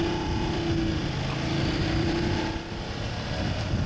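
Motorcycle engine accelerating through the gears: its note climbs, breaks at a gear change about one and a half seconds in, climbs again and eases off near the end, over a steady low rumble of wind and road noise on the rider's camera microphone.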